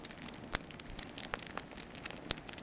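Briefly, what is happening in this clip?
Siamese kittens suckling on a plush toy squirrel.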